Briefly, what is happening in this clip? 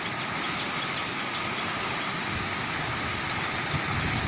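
Swollen river in flood, muddy water rushing fast over its bed with a steady rushing noise.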